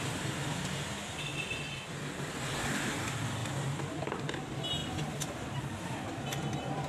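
Steady background traffic rumble, with a few sharp metallic clicks and taps as a screwdriver works at an angle grinder's gear housing, about halfway through and again near the end.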